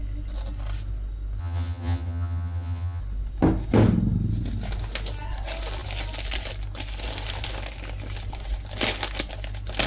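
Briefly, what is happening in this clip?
Packaging being handled.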